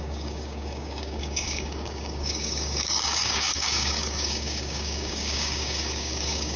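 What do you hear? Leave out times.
A steel pot of water at a rolling boil.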